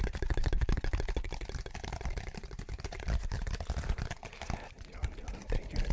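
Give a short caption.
Close-miked handling of a silicone pop-it fidget toy against the microphones: a dense, continuous run of small clicks, rubs and low thumps, with soft whispering mixed in.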